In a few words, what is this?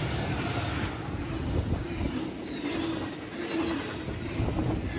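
freight train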